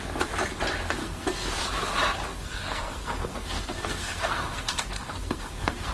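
Rustling and soft rubbing of a foam yoga mat being pushed by hand into its fabric carry case, with scattered small clicks and scrapes.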